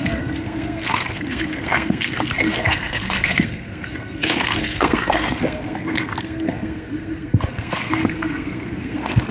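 Hands and bare feet squelching and splashing in shallow mud and water as fish are dug out by hand: irregular wet slaps, sloshes and drips, with one sharper slap about three quarters of the way through. A faint steady hum runs underneath.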